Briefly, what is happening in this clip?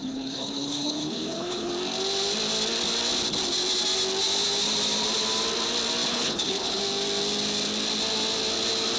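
Holden Commodore touring car's V8 engine at racing speed, heard from inside the cockpit. It revs hard and climbs in pitch down a straight and holds high revs.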